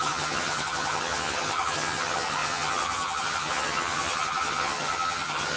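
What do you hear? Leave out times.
Several police car sirens wailing at once, their pitches rising and falling out of step with one another, over a steady hiss.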